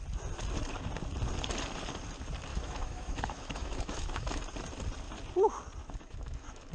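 Mountain bike descending fast over a loose rocky trail: tyres crunching on gravel and stones, the bike rattling with a rapid run of knocks and clicks, and wind buffeting the camera microphone. A brief rising cry from a rider about five and a half seconds in.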